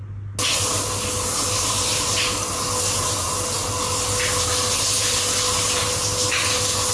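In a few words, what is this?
bath water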